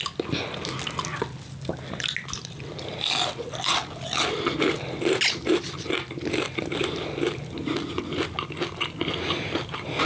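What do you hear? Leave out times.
Close-up eating sounds: crisp bites and chewing of fried breaded chicken fingers, irregular crunches with wet mouth sounds between them.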